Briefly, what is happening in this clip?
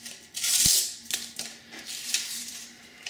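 A thin knife blade slices through corrugated cardboard in about four rasping strokes.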